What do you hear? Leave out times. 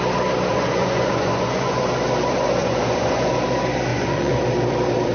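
Old Fiat 640 tractor's diesel engine running steadily, driving a wheat thresher as it threshes wheat. A loud, even machine drone with a steady whine.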